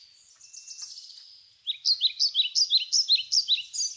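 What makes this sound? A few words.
bird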